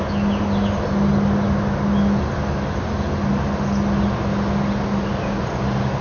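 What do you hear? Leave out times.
Strong wind rushing through leafy trees, a steady rustling of leaves, with small birds chirping on and off throughout and a steady low hum underneath.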